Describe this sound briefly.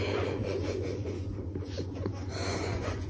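Soft rustling and scratching of a hand rubbing a dog's fur close to the microphone, with the dog's quiet breathing.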